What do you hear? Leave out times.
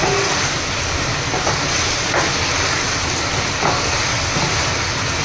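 Wooden spatula stirring and scraping thickened carrot halwa in a stainless steel pan over a gas flame, with a steady sizzle and irregular sharp knocks as the spatula strikes the pan, about nine in all.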